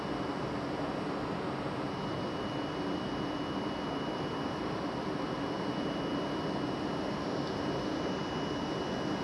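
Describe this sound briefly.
R32 subway train running along elevated track, a steady rumble of wheels on rail and traction motors heard from inside the front car.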